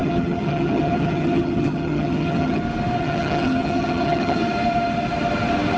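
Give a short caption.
Deutsche Bahn ICE electric high-speed train pulling out of the station past the platform: a steady whine from its traction motors over the rumble of wheels on rail.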